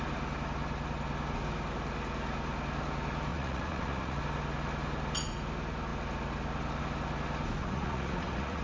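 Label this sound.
forklift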